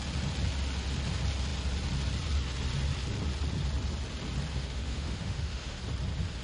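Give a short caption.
Heavy rain pouring down steadily in a downpour, with a constant low rumble underneath.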